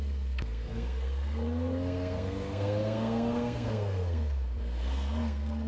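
Maruti Suzuki Gypsy's petrol engine working hard off-road: the revs climb to a peak about three and a half seconds in, fall away sharply, then hold steady, heard partly from inside the cabin.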